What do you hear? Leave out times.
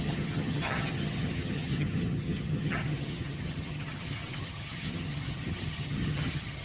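Wind buffeting the microphone in a storm.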